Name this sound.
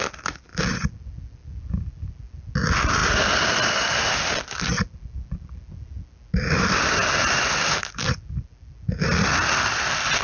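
kinetic sand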